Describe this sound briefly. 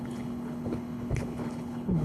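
Close-miked eating of ramen noodles with melted cheese and sausage: wet chewing and lip smacks.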